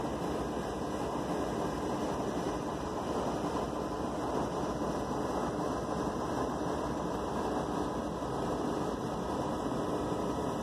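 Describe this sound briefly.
Union Pacific and CP diesel-electric freight locomotives idling while the train stands stopped: a steady, unchanging engine drone with a faint hum running through it.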